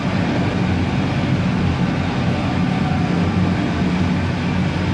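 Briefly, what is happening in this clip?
Egg tray drying line running: a loud, steady machine drone from the metal drying oven's belt-driven centrifugal hot-air fan and its motor, with a low hum and a faint high whine held throughout.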